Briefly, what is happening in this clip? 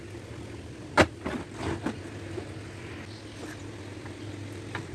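Objects handled and set down on a wooden workbench: scattered knocks and clicks.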